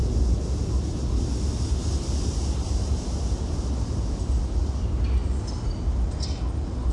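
Steady outdoor rumble with a hiss over it, unbroken throughout, and a few short high chirps in the last couple of seconds.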